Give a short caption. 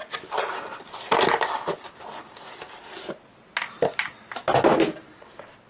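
A cardboard box being opened and handled by hand: flaps scraping and rubbing, with scattered sharp clicks and knocks as the packaged part is lifted out.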